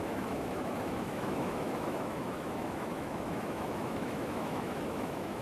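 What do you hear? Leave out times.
Steady wind and road noise of travelling at highway speed, an even rush with no distinct engine tone.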